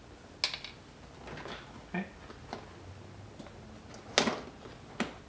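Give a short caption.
Sharp plastic clicks and knocks from the centre console trim and shift boot surround being worked loose and lifted out around the gear lever.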